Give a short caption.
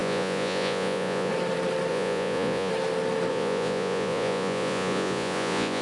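Deck machinery on a herring fishing boat running steadily: a constant mechanical drone with a held whine.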